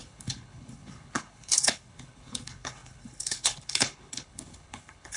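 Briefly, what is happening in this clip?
Cardstock and small paper pieces being handled and pressed down on a cutting mat: soft rustling and crinkling with scattered light ticks and taps at an irregular pace.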